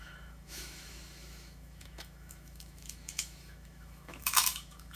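Snow crab leg shell being cracked and peeled apart by hand, with faint scattered crackles and clicks. About four and a half seconds in comes a louder burst of close-up biting and chewing as the crab meat is eaten.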